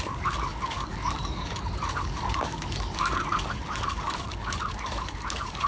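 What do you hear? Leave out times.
Thin cable jump rope whirring through the air in repeated side swings and crossovers, a rhythmic pulsing whir, with a few sharp clicks of the rope.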